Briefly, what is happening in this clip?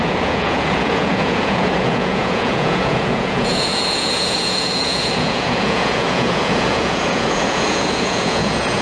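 KiHa 47 diesel railcars pulling into a station platform, a steady rumble of engines and wheels on the rails.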